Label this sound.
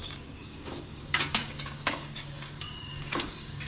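ambience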